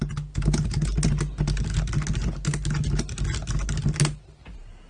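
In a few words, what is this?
keyboard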